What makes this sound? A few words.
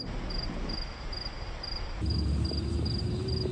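cricket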